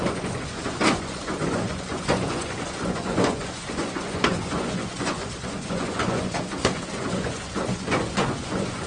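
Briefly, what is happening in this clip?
Steady rain on a corrugated tin roof: an even hiss with frequent sharp taps of drops striking the metal. Birds call in the background.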